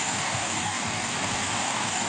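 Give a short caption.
Steady rush of a rain-swollen creek pouring over a small concrete spillway, churning into whitewater.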